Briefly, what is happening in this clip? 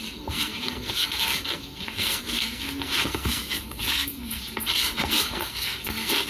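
Hands kneading flour dumpling dough in a plastic bowl: soft squishing and pressing with irregular knocks against the bowl.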